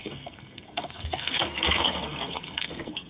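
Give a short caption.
Sea water sloshing and trickling around a small outrigger fishing boat, with scattered sharp knocks.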